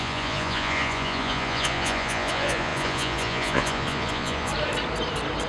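A steady low engine rumble, like a distant aircraft or traffic, with a run of quick, faint high ticks through the middle.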